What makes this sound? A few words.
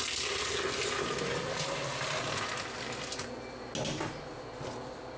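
liquid pouring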